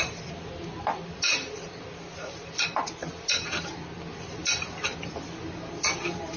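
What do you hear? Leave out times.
A glass mixing bowl clinking as desiccated coconut is mixed in it by hand: about a dozen sharp, irregular knocks of a bangle or ring against the glass.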